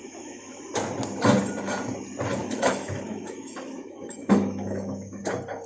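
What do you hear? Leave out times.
Hitachi hydraulic excavator's diesel engine running steadily.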